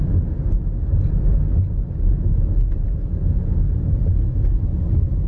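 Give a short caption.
Steady low rumble of a car's engine and tyres heard from inside the cabin while driving slowly, with a few faint clicks.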